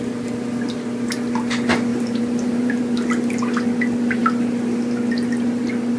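Shallow bathwater dripping and splashing lightly as wet pet hedgehogs are lifted and move about in a bathtub: scattered small drips and clicks over a steady low hum, with one brief low sound near the end.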